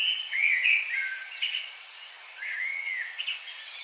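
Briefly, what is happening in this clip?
Small birds chirping and chattering: many short, quick calls overlapping throughout, over a steady high hiss.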